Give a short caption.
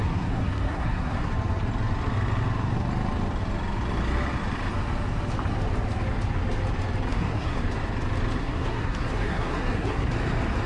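Hero Xpulse 200's single-cylinder engine running as the motorcycle rides at low speed and picks up pace, with steady road and wind noise.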